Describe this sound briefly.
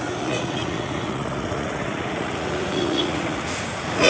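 Road traffic going past.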